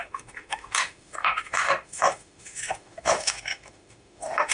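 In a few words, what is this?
cordless screwdriver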